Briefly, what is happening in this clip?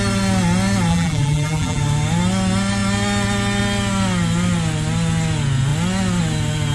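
Chainsaw cutting through the trunk of a tall pine, its engine note dipping and recovering again and again as the chain bogs in the cut, over a steady low engine hum.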